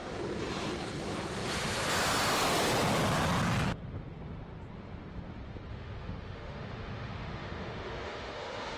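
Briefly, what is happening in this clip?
Lockheed Martin F-22 Raptor fighter jets taking off: the twin Pratt & Whitney F119 turbofans run at full takeoff power in a loud, continuous jet roar.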